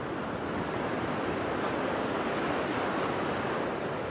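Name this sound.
surf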